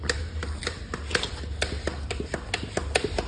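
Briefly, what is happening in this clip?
A hand-pump pressure sprayer of wheel cleaner being pumped up.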